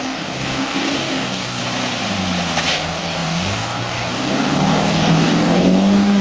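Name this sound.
4x4 engine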